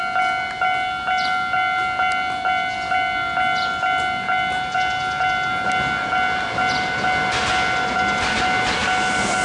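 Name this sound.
level crossing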